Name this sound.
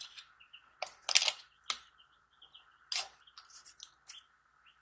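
paper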